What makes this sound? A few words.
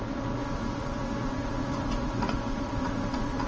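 computer keyboard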